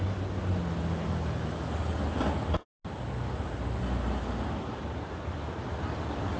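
Street traffic noise with a steady low engine rumble. The sound drops out completely for a moment about two and a half seconds in.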